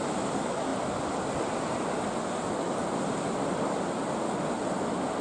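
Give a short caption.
Steady outdoor background noise, an even hiss.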